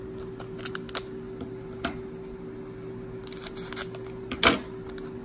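A foil Pokémon booster pack and its cards being handled: scattered light clicks and crinkles, a denser patch of them about three and a half seconds in, and one sharper click near the end.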